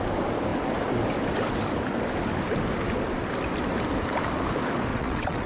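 Steady rush of wind and lapping water around a canoe being paddled, with a few faint paddle splashes.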